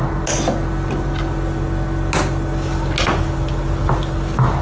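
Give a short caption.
LG102P portable oxygen concentrator running in pulse-flow mode with a steady low hum, overlaid by irregular sharp clicks and ticks.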